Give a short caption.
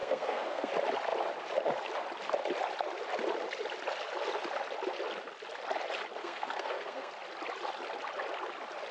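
Steady rush of flowing river water, an even hiss with no break through the whole stretch.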